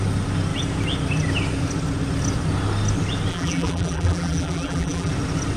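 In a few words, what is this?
birds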